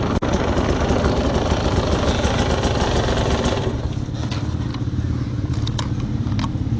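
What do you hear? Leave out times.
KTM EXC enduro motorcycle engine running as the bike is ridden over snow, with the revs rising and falling a few times.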